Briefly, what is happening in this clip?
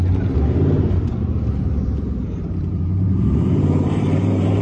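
Pickup truck's engine and exhaust running loud inside the cab, accelerating hard, its pitch rising and falling.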